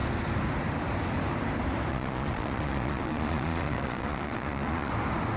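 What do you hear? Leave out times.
Steady outdoor city street noise: a constant low rumble and hiss of road traffic, with no single vehicle standing out.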